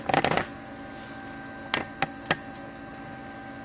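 A brief clatter near the start, then three sharp clicks about a third of a second apart, typical of a computer mouse being clicked to set the new tool's Z zero in the CNC control software. A steady electrical hum runs underneath.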